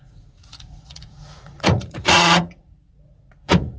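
Handling noises inside a small car cabin: a sharp click about halfway through, a brief squeaky creak right after it, and a knock near the end.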